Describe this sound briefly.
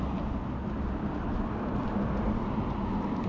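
City street ambience: a steady hum of road traffic, with people's voices nearby.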